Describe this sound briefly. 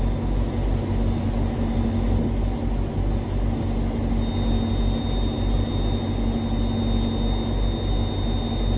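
Small diesel engine of a trailer reefer unit, with a steady whine over it, being cranked after its fuel system was hand-primed following a cold-weather no-start.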